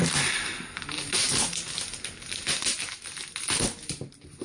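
Cardboard shipping box being opened: packing tape slit and pulled, and plastic bubble wrap crinkling, with a few sharp crackles.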